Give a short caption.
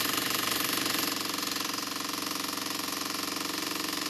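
Electric demolition hammer running continuously, its chisel bit breaking up a concrete slab.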